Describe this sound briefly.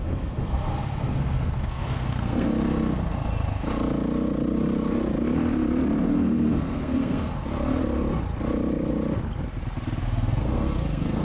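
Husqvarna trail bike engine running hard on a dirt track, the note rising and falling with the throttle.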